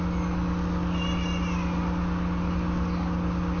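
Steady low electrical hum, with one faint, short, high-pitched squeak about a second in.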